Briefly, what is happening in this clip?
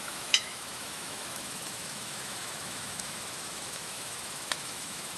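Steady chorus of crickets and other insects.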